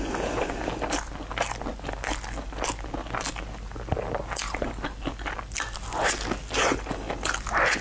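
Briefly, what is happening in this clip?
Close-miked biting and chewing of a cheese-topped bread loaf with a toasted crust: irregular crisp crunches between steadier chewing.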